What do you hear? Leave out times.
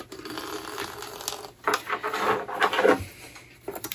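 Paper shop towel rustling and scraping in scratchy bursts as it is drawn out from under the presser foot of a sewing machine.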